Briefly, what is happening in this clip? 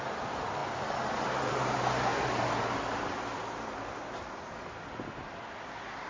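Road traffic: cars passing one after another, each a swell of tyre and engine noise.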